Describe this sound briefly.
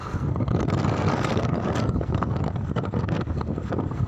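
Cabin noise of a vehicle being driven.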